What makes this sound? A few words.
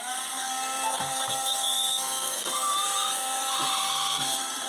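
window vacuum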